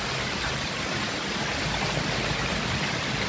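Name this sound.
stream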